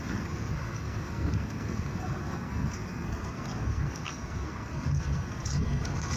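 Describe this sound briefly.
Road noise inside a moving car: a steady rumble from the tyres and the engine's low hum.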